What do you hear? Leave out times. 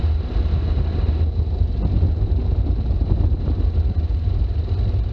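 Toyota HJ61 Land Cruiser's turbo-diesel straight-six running at a steady pace with a low rumble of engine and road noise and some wind buffeting, and a faint steady high whine throughout.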